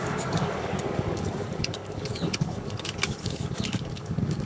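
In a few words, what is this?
hand tools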